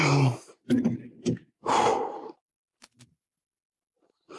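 A man straining through shoulder press reps, breathing hard: a groan falling in pitch, two short grunts, then a long, loud breath out about two seconds in.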